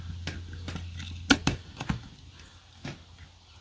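A few sharp small clicks and taps of plastic and batteries as AA batteries are handled and fitted into the battery compartment in the handle of an electric mosquito-zapper racket. The loudest clicks come about one and a half seconds in.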